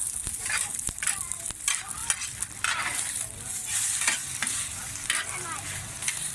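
Cubes of rice-flour cake sizzling in oil on a large flat iron pan, with two metal spatulas scraping and tapping against the pan as they turn the pieces, two or three strokes a second over a steady high hiss.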